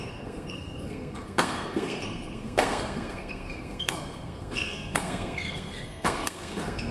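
Badminton rally: about five sharp racket strikes on the shuttlecock, roughly one every second, with short high squeaks of shoes on the court floor between them.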